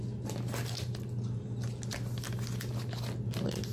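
Thin clear plastic sleeve crinkling and crackling in irregular bursts as hands pull it open, over a steady low hum.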